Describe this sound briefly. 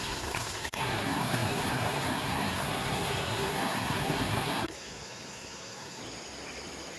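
A series of short outdoor sound clips: steady background noise.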